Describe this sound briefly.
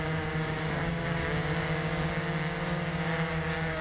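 Blade 350 QX quadcopter's four brushless motors and propellers whining as it hovers, heard from a camera on board.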